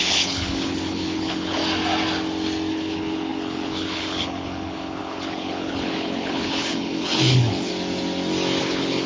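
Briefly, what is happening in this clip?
Steady motor hum holding one pitch, with short hissing spells of a water jet spraying onto the tractor's metalwork.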